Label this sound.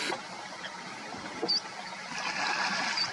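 bird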